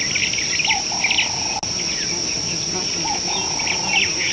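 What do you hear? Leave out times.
Bush ambience: a steady high insect drone under scattered bird chirps.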